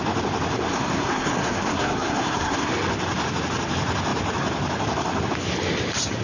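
Lyra Rembrandt Splender blender pencil rubbed back and forth over a layer of pink coloured pencil on paper: a faint, steady scratching that stops near the end, followed by a brief tap.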